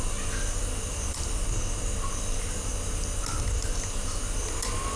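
Four faint, sharp computer mouse clicks, spaced one to two seconds apart, over a low steady hum and hiss of room tone.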